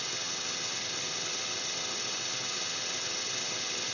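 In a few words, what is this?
electrical hum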